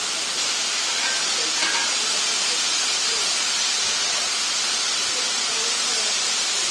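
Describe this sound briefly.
Steady hiss of steam from an NRZ class 16A Garratt steam locomotive standing in steam.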